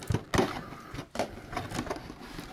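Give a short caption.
Hands opening a cardboard box by slitting and peeling its seal tape: cardboard and tape scraping and rustling, with a few sharp clicks.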